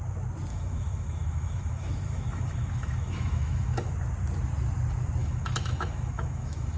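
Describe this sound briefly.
Hand screwdriver driving small screws into a Uconnect touchscreen assembly.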